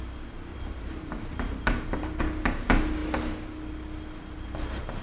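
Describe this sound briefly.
Chalk tapping and scraping on a blackboard as Chinese characters are written stroke by stroke, in many short strokes.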